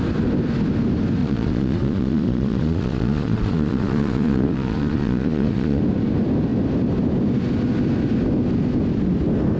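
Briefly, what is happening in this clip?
Sport motorcycle engine running hard at freeway speed.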